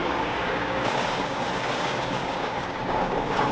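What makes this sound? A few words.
industrial mixer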